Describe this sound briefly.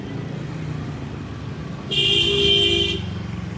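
Street traffic with a steady low engine drone of passing vehicles.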